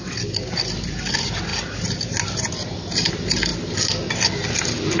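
Small plastic spoon stirring and scraping a dry mix of ground sesame, fenugreek seeds and sugar around a porcelain bowl: an uneven run of faint scratchy strokes, with a few sharper ticks in the second half.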